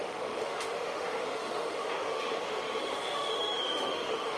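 Steady rushing rail noise of a passenger train of red-and-grey coaches passing close on the adjacent track, heard from another moving train. A thin, high wheel squeal comes in about three seconds in and fades before four, and a couple of sharp clicks from wheels crossing rail joints are heard.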